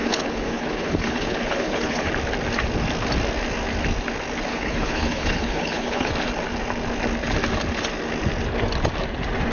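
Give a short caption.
Wind rushing over the camera microphone and mountain-bike tyres rolling on a dirt road during a ride, with occasional sharp clicks and rattles from the bike.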